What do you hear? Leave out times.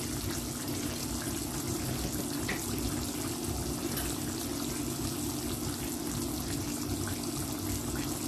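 Curry chicken sauce simmering in an electric pot: faint, steady bubbling with a few small pops.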